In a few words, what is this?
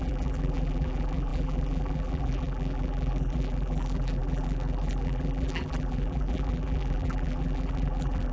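truck engine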